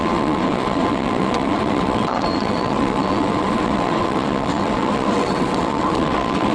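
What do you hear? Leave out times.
Steady hum inside the cab of a 115 series electric train standing at a platform, its onboard equipment running, with a few light clicks.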